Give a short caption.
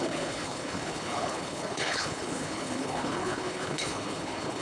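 A spatula stirring and turning chicken keema and peas in a hot black wok, over a steady faint sizzle.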